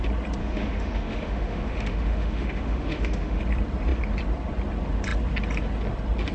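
A man chewing a mouthful of chicken burger, with short wet mouth clicks and smacks scattered through, over a steady low rumble.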